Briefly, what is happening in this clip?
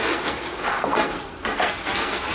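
Plastic sheeting and bags crinkling and rustling as they are handled and walked on.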